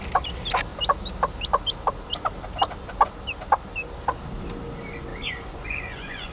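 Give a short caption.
Serama hen clucking in short repeated clucks.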